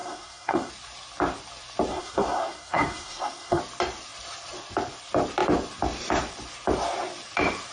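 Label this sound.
wooden spatula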